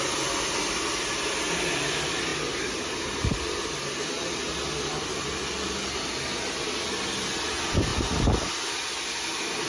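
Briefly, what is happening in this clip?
Handheld hair dryer running steadily on wet hair.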